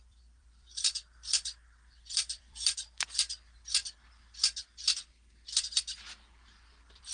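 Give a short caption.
Scissor blades snipping through a sheep's wool during hand shearing.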